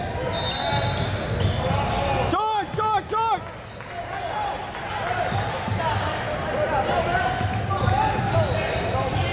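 Basketball game on a hardwood court: a ball being dribbled, sneakers squeaking in short chirps, and spectators' voices. About two and a half seconds in, three short, loud, pitched sounds come in quick succession.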